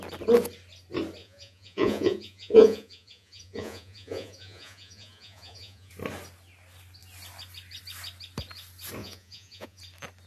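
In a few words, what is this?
pig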